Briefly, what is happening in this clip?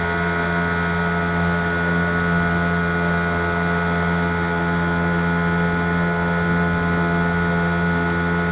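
A small boat's motor running steadily under way.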